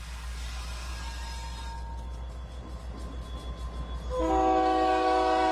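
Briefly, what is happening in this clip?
Diesel locomotive rumbling as it draws up and passes close by.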